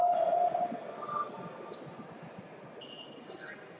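A person's loud, drawn-out call that fades out about a second in, followed by the low hubbub of a crowded sports hall.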